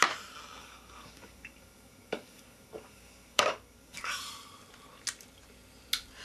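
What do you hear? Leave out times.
Drinking and eating at the table after a toast: scattered sharp clicks and knocks of glasses and utensils.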